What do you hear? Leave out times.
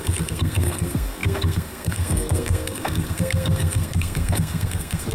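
Fast, continuous typing on a mechanical keyboard with silent Alpaca linear switches, pudding keycaps and EVA foam over a metal plate: a quiet, dense patter of soft, damped key strikes with only faint clicks.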